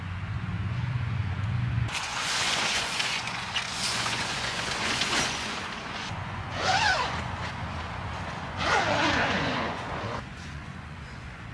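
Nylon fabric of a Blackdog pop-up tent rustling and swishing as it is handled and opened, with two louder swooshes falling in pitch about seven and nine seconds in. A low hum fills the first two seconds.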